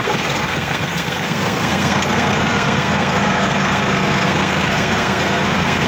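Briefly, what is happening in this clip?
Sonalika DI-50 RX tractor's diesel engine running steadily while the tractor drives along, heard close up from the driver's seat.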